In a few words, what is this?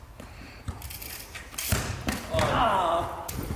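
bike and ball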